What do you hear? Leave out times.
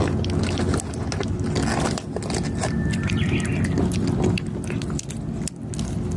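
A cat crunching dry cat food, with many quick crisp clicks, over the steady low hum of an idling car engine.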